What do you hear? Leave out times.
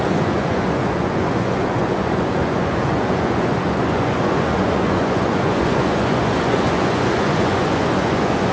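Ocean surf: small waves breaking and washing up a sandy beach in a steady rush.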